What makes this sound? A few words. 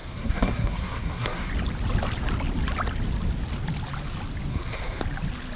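wind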